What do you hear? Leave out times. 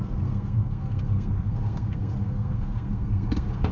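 Boat engine idling with a steady low hum.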